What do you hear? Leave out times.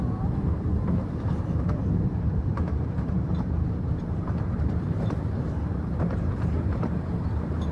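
A 15-inch-gauge steam train running steadily, heard from an open carriage, with a continuous rumble of the wheels on the rails.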